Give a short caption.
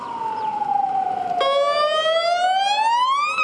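Sirens of police vehicles and an ambulance in a convoy: a held tone broken by falling and rising sweeps.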